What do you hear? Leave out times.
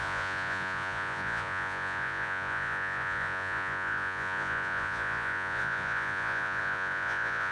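Model HST train running steadily around a model railway helix, a continuous whirr of its motor and wheels on the track over a low hum.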